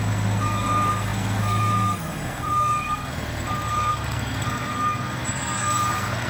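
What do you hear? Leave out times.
Fire truck backing up.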